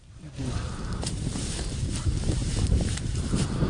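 A sharp snip of hand pruning shears cutting a sweet cherry branch at the very start, then steady wind rumble on the microphone with a few faint clicks and rustles among the branches.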